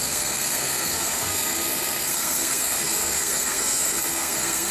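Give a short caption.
Helicopter running on the ground ahead of takeoff: a loud, steady turbine whine with rotor noise.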